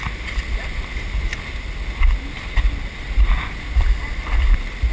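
Footsteps of several people walking on a dirt trail, soft irregular steps, over a low fluctuating rumble from the worn camera moving with the walker.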